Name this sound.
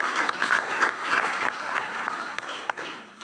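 applause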